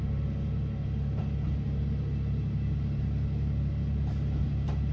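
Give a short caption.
Diesel railcar running along the track, heard from the cab: a steady low engine drone with a few light clicks from the running gear.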